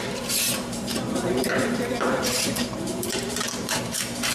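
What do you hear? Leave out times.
Scissors snipping thin aluminum sheet cut from a drink can, the metal crinkling, with small tools and pieces clattering on a wooden tabletop: a run of sharp clicks and rattles.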